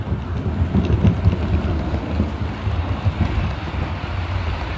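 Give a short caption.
H0 scale model train running on the layout's track.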